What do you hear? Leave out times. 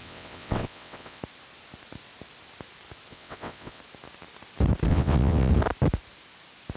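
Old optical film soundtrack running over leader: scattered clicks and pops.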